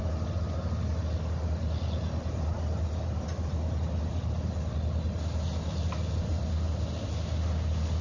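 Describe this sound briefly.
Borewell drilling rig's engine and air compressor running steadily, with the hiss and splash of compressed air blowing water up out of the freshly drilled bore: the gushing water is the sign that the bore has struck water.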